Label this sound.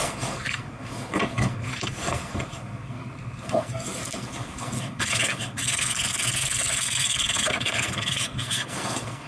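marker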